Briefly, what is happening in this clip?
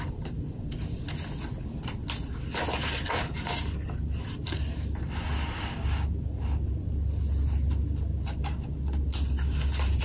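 A hardcover picture book handled and its pages turned by hand: faint paper rubbing and rustling with a few soft knocks.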